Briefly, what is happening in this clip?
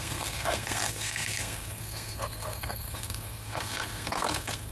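Scattered knocks and clunks as native stingless bee hive boxes are handled and shifted, over a steady high-pitched insect chorus.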